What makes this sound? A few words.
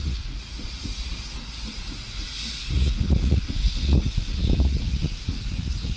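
steam locomotive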